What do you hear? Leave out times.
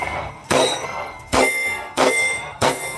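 Hi-Standard Victor .22 LR semi-automatic target pistol firing standard-velocity rounds.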